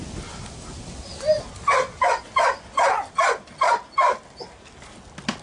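A dog barking: a quick run of about seven sharp barks, about three a second, starting about one and a half seconds in.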